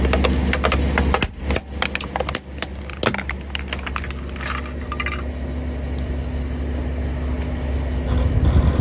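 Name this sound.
car tyre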